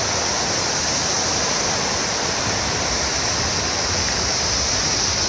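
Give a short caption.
Patapsco River running fast over rocky shallows: a steady rushing hiss that does not change.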